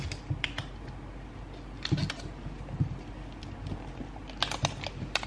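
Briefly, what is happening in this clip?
Plastic toy ball being handled and peeled open.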